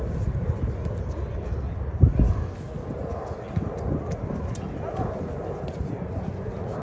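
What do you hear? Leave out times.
Indistinct voices of players and people on the sideline across an outdoor field, with a low rumble of wind on the microphone throughout.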